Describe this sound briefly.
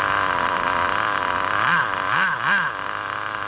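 Small two-stroke glow (nitro) engine of an HPI nitro RC car running with a high, steady buzz, blipped on the throttle in several short revs.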